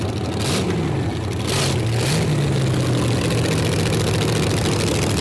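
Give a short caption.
Twin-engine dragster with open exhaust headers running at idle.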